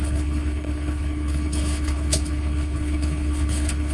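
Small clicks and taps of plastic toilet-seat fixing lugs being handled and positioned on the pan, with one sharper click about two seconds in, over a steady low hum.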